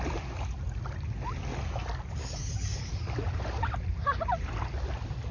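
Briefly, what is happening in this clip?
Steady low wind rumble on the microphone at the seashore.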